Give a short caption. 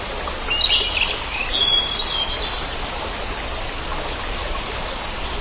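Small birds chirping in short scattered calls over a steady background hiss.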